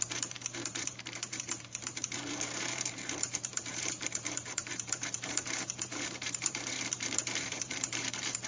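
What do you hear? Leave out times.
Homemade mini SCARA arm pen plotter drawing letters at high speed: rapid, irregular clicking and ticking from its small motors and arm as it moves, over a steady low hum.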